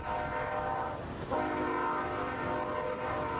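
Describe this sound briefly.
Diesel freight locomotives of a BNSF double-stack train rumbling by with wind noise.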